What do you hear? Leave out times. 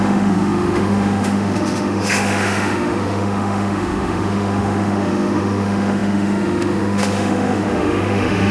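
Hoover Dynamic front-loading washing machine with its motor humming steadily as it turns the drum of wet laundry, trying to re-balance the load before the spin.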